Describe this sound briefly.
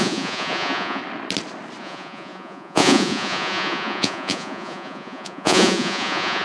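PC9530 'KPSS' fireworks battery, a 100-shot 1.5-inch consumer cake, firing.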